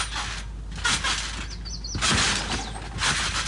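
Feet bouncing on a trampoline mat: four thumps roughly a second apart, the loudest about halfway through, as a gymnast builds height for a flip.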